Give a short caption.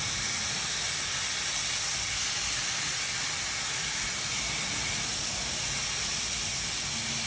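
Garden hose spray nozzle spraying a steady stream of water onto the soil and stems at the base of the plants: an even, continuous hiss.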